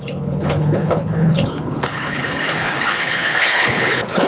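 Cordless DeWalt drill running for about two seconds, starting about two seconds in, driving the built-in screw of a Starlink cable clip into the metal flashing under the eave; a few light knocks of handling come before it.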